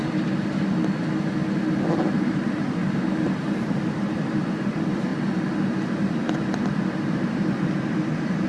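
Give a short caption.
Steady cabin noise inside a Boeing 747-400 taxiing, with its engines at idle and the air conditioning humming low.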